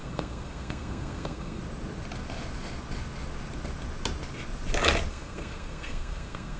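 Light hand-handling sounds on a plywood jig: scattered faint ticks as a mechanical pencil marks the protractor scale and a wing nut is handled, with one short, louder brushing noise about five seconds in.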